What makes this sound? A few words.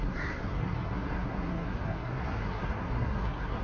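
crow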